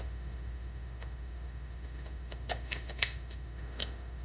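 Small plastic clicks as an LP-E6-type battery is slid into a Canon 70D's battery compartment and the battery door is shut, with one sharp click about three seconds in and a softer one near the end.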